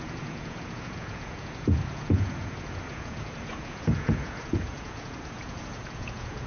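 A steady, high-pitched insect chorus, broken by five short, dull low thumps: two about two seconds in and three about four seconds in.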